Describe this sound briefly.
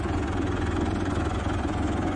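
A New Holland Dabung 85 tractor's diesel engine idles steadily.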